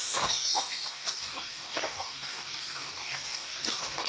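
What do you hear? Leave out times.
A macaque mother and her nursing infant at close range: a run of short wet clicks and smacks.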